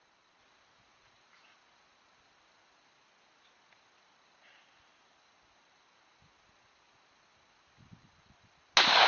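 A single shot from a Ruger M77 Gunsite Scout rifle in .308, firing a 180-grain round, near the end after a long quiet stretch; the report trails off over the next half second or so.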